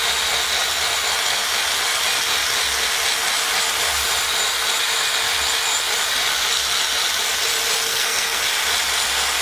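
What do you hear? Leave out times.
High-speed hand grinder porting a Mazda F2 cylinder head, taking metal out of the port.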